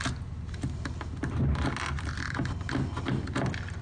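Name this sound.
clamps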